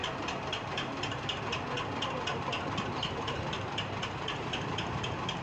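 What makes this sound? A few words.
tractor engine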